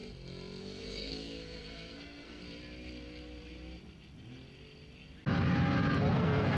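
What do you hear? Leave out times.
Off-road race truck engine revving hard as it slides through dirt corners.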